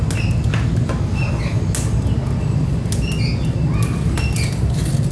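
Small wood fire crackling, with scattered sharp pops over a steady low rumble, and faint short high chirps coming and going.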